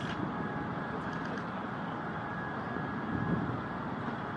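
Steady low rumble of traffic, with a thin faint whine held through it. A few faint short ticks sound near the start and again about one and a half seconds in.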